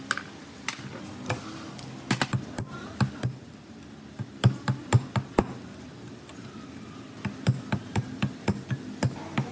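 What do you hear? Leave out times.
Hand tools working on metal parts: dozens of irregular sharp knocks, taps and clicks.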